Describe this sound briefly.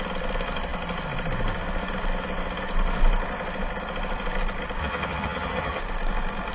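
1999 Kawasaki KDX220R's single-cylinder two-stroke engine running as the dirt bike is ridden, muffled through the action camera's case, its revs rising and falling in places.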